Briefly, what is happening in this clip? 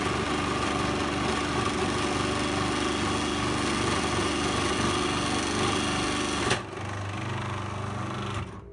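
Electric kitchen appliance motor grinding Parmesan cheese.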